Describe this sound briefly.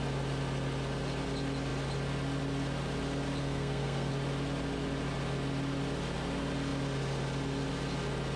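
Commercial lawn mower engine running steadily at high speed.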